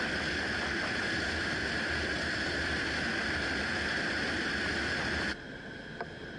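Steady rushing airflow over a glider in flight, heard as wind on the tail-mounted camera's microphone, with a constant high whistle. About five and a half seconds in it drops abruptly to a quieter level, followed by scattered faint clicks.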